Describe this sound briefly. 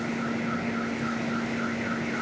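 Steady low machinery hum of a factory floor.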